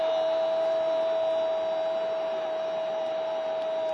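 A sports commentator's long, held shout of "goal", sustained on one steady high note over crowd noise from the stadium.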